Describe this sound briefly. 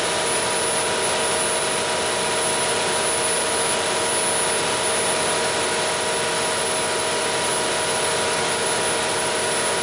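300 kW Generac standby diesel generator set running steadily at rated speed, a loud even engine drone with several steady tones and a thin high whine over it.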